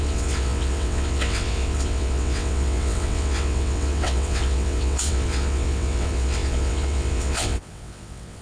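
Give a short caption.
Sparse, irregular sharp clicks and taps of a crab's claws and legs on a plastic bowl and on the potato chips it is picking at, over a steady low electrical hum.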